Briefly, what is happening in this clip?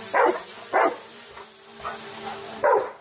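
A black dog barking repeatedly at a DJI quadcopter drone.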